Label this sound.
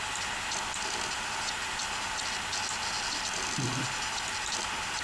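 ticking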